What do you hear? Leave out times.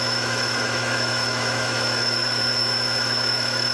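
Small metal lathe running steadily while a twist drill in the tailstock chuck bores into the metal stem of a knob.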